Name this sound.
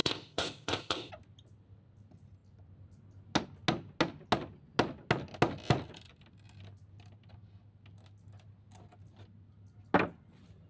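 chopping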